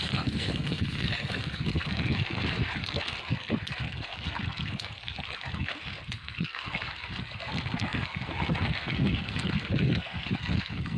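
Wind buffeting the microphone outdoors, a gusty low rumble over a steady hiss, with a few faint sharp crackles through the middle.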